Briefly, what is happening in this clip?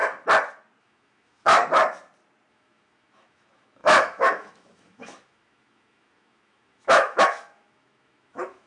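Boxer-type dog giving playful, excited barks.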